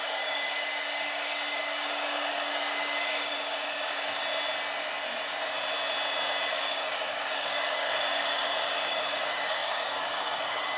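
Electric heat gun running steadily, blowing hot air onto a shotgun barrel to heat the metal before the first coat of Oxpho-Blue cold bluing: a steady rush of air with a faint steady hum, cutting off abruptly near the end.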